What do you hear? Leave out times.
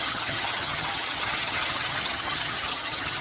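Flour-dredged chicken deep-frying in hot oil in a skillet.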